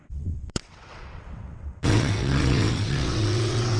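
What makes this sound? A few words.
rifle, dirt bike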